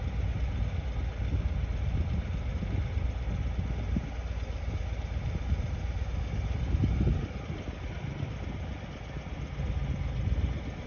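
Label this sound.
motorcycle engine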